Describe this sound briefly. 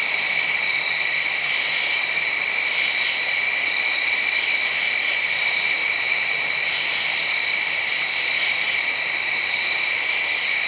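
Night chorus of crickets and other insects: a steady high-pitched trilling at several pitches at once.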